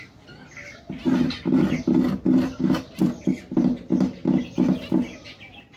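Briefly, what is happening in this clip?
Lovebirds calling.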